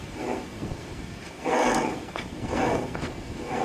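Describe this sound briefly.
Band sawmill blade wheel worked by hand: several short, irregular scraping strokes as the bandsaw blade is forced against a cut jammed with wet sawdust.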